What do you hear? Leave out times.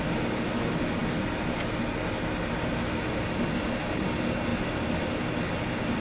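Steady, even hiss of a recording's noise floor.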